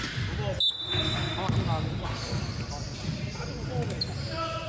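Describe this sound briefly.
A basketball bouncing on a hardwood gym floor.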